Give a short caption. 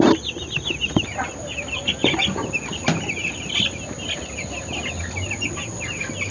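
A flock of young broiler chicks peeping continuously, a dense chorus of short high cheeps.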